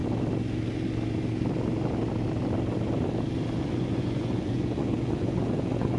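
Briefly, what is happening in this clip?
Motorcycle engine running at a steady, even pitch, heard from the rider's seat while riding. A few short knocks and rattles sound along the way.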